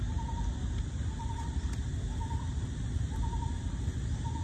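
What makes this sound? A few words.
animal call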